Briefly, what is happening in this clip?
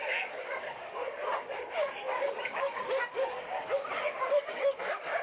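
A group of young puppies yipping and whining continuously, many short high calls overlapping.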